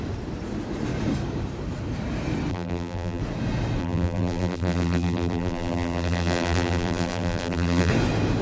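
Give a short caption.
A CSX diesel freight locomotive sounds its multi-chime air horn in three blasts, long, short, long, with a bell ringing steadily between them.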